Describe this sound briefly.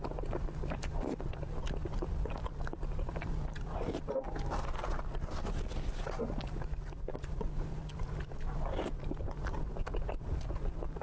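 Close-miked eating of a soft chocolate cream dessert: a spoon scraping and digging into the cream, and wet mouth sounds of taking and chewing the bites, as many short irregular clicks and smacks. A steady low hum runs underneath throughout.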